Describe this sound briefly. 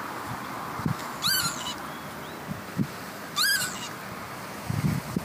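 A young Clun Forest lamb bleating.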